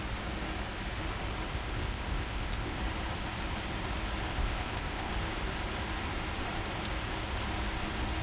Pekrska gorca is a small chapel on a hill with a nice view over Maribor. the hum of the city can be heard everywhere here, the hills around town seem to reflect the noise of the city. suddenly it started to rain.
(SD702 DPA4060)
Maribor, Slovenia